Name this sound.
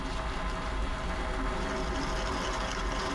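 lathe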